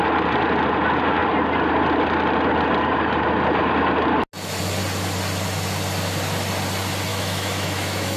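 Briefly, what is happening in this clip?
Borewell drilling rig running steadily, its engine droning while water and slurry are blown up out of the bore, a sign the bore has struck water.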